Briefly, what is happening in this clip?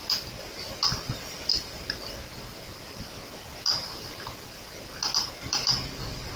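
About ten faint computer mouse clicks, scattered and irregular, over a near-silent background.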